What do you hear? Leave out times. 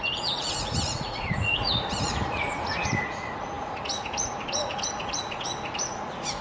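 Icterine warbler singing: a fast, varied stream of chattering and whistled notes, with short downward-sliding whistles and, in the later part, a run of quickly repeated high notes.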